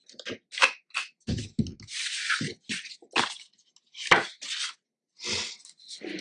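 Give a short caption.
Paper being handled on a cutting mat: patterned paper rustling, sliding and tapping in short irregular bursts with pauses between.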